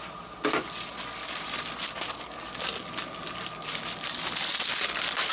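Packaging crinkling and rustling as it is handled and pulled open during an unboxing, with a sharp click about half a second in and denser, louder crackling near the end.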